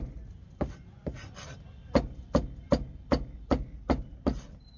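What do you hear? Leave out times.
Cleaver chopping grilled food on a plastic cutting board.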